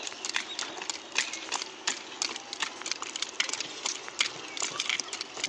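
Quad roller skates rolling on concrete, the wheels rumbling steadily under an irregular clatter of clicks and knocks from the children's strides.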